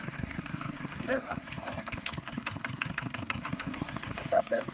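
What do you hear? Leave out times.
Kubota walking tractor's single-cylinder diesel engine running steadily with an even, rapid beat while it drives its wheels in deep paddy mud.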